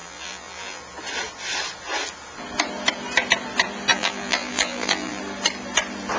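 A hand tool working wood: a few soft scraping strokes, then about a dozen sharp clicks or taps at an uneven pace from about two and a half seconds in.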